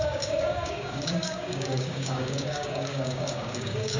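Metal knitting needles clicking and tapping lightly against each other as stitches are worked: a faint run of small irregular ticks, a little louder about four seconds in.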